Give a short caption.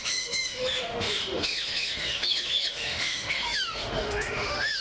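Captive ringneck parakeets squawking: a busy run of sharp, up-and-down screeches, several birds calling over one another.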